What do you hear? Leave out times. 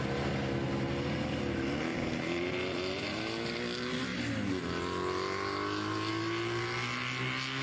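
1966 Honda CL160 parallel-twin motorcycle engine running as the bike is ridden off, revving up and dropping back several times.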